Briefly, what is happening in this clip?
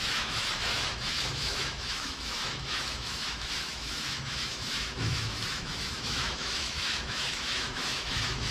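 A hand-held cloth scrubbing back and forth over the wet painted steel of a car hood in quick, even strokes, as the top coat of repaint is rubbed off.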